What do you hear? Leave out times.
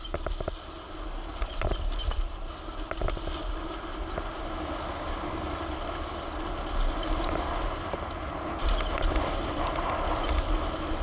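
Wind rushing over a helmet-mounted camera on a mountain bike riding downhill on a dirt trail.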